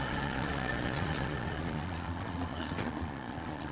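Passenger train standing at the platform with its engines idling: a steady low hum with several held tones, and a few light knocks near the end.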